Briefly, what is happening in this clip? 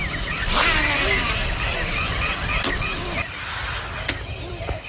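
Wetland birds chirping and calling over faint outdoor ambience, punctuated by a few sharp clicks.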